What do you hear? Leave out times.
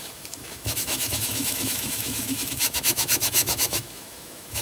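Paintbrush bristles scrubbing paint into fabric stretched on a board, in quick small strokes.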